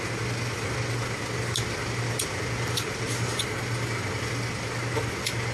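A low steady hum with about six short, sharp clicks scattered through it, the last two coming near the end as a toddler kisses a man's cheek.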